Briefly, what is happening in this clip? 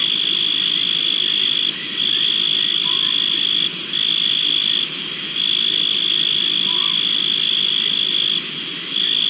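Night chorus of insects: a steady high trill.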